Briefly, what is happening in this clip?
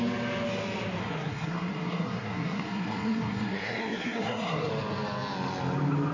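Race car engines revving hard under acceleration on a circuit.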